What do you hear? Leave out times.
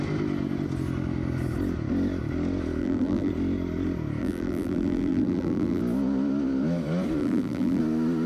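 Honda CRF250R dirt bike's four-stroke single-cylinder engine, ridden hard: revs rising and falling as the throttle opens and closes.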